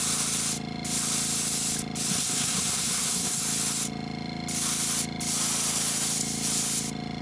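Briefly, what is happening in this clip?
Airbrush spraying paint in about six hissing bursts, starting and stopping with the trigger, over the steady hum of a small air compressor.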